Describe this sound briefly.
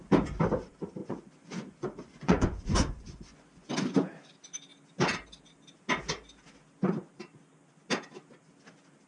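Irregular knocks, clicks and clatter of wood and steel parts and tools being handled and set down on a workbench.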